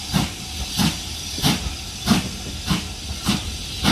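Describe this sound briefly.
BR Standard Class 5 steam locomotive No. 73082 starting a train: a steady hiss of steam.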